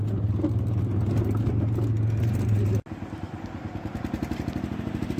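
Vehicle engine running with a steady low hum heard on board. About three seconds in, the sound cuts suddenly to a small engine puttering in a quick, even rhythm.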